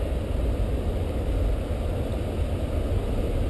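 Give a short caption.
Steady low outdoor rumble over a soccer pitch.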